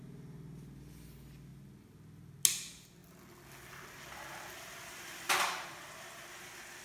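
Small DC motor of a homemade beer-can toy car running, its hum fading as the car drives away across a tile floor. There are two sharp knocks, about two and a half seconds in and about five and a half seconds in.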